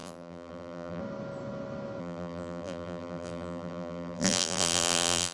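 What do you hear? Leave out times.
MIG welder striking an arc for a single tack weld on a steel frame rail patch panel.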